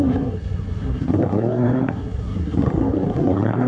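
ATV engines revving up and down repeatedly, about once a second, as the quads work through icy pond water.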